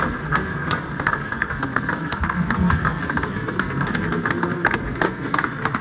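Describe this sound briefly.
Audience applauding, many hands clapping steadily, with voices chattering in the crowd underneath.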